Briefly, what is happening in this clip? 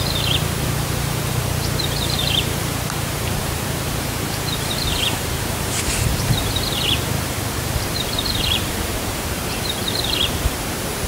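A bird calling faintly and repeatedly, about ten short high calls, each a quick run of a few falling notes.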